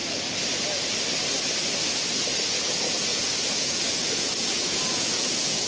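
Steady, loud wash of sea surf in shallow water on a sandy beach.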